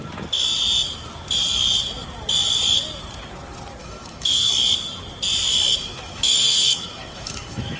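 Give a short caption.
Fire alarm sounding the three-beat evacuation pattern.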